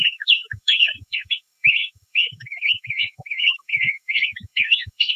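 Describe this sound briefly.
Small songbirds chirping rapidly, many short high chirps overlapping with barely a gap, with scattered faint low thumps underneath.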